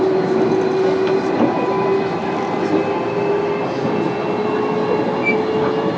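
Onboard running sound of a 305 series electric train, recorded in a motor car. The traction motors whine steadily and rise slowly in pitch as the train gathers speed, over continuous wheel-on-rail noise with a few short clicks.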